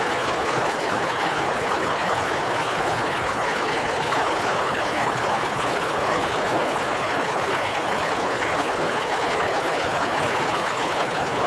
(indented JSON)
{
  "title": "Первомайский пр., Петрозаводск, Респ. Карелия, Россия - On the bridge over the river Neglinka",
  "date": "2020-02-13 13:10:00",
  "description": "On the bridge over the river Neglinka. You can hear the water rushing and the ducks quacking. Day. Warm winter.",
  "latitude": "61.79",
  "longitude": "34.35",
  "altitude": "73",
  "timezone": "Europe/Moscow"
}